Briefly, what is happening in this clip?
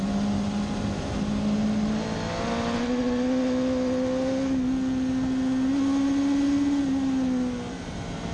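Suzuki GSX-R1000 K2's inline-four engine pulling hard at speed on track, heard from on board with rushing wind.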